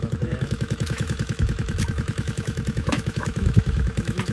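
A small engine running steadily, with an even, rapid low thudding of about ten beats a second; a couple of brief sharp knocks near the middle.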